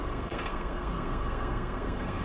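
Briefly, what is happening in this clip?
Scattered computer mouse and keyboard clicks, about six short clicks.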